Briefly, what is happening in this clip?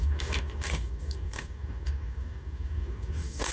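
Foil wrapper of a Topps Chrome baseball card pack crinkling and tearing as it is handled and ripped open by hand. It comes in three spells.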